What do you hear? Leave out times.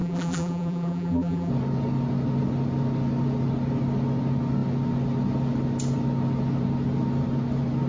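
Steady low machine hum from the shop, with a few light metallic clicks as a metal head gasket is set down and shifted on a steel plate.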